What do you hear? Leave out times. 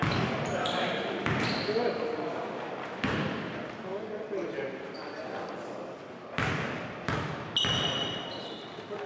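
Basketball game sounds in a large gym: a ball bouncing on the hardwood, short high sneaker squeaks and players' voices, echoing in the hall.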